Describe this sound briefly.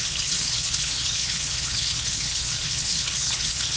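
Fried fish sizzling in a little oil in a frying pan on a gas burner: a steady crackling hiss, with a steady low hum underneath.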